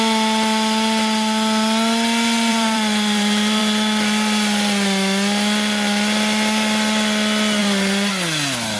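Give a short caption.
Petrol chainsaw cutting the tops off wooden bridge piles.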